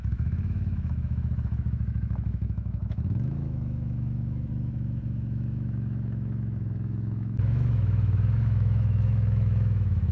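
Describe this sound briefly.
Quad ATV engine running under load, its pitch rising and falling as the throttle opens and eases off, with the splash of the machine driving through shallow water.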